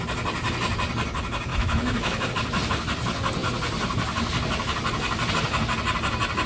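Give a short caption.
Olde English Bulldogge panting quickly and evenly, faint.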